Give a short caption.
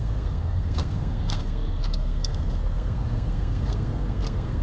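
Steady rumble of city street traffic with motorbikes, and irregular crunching footsteps on railway track gravel.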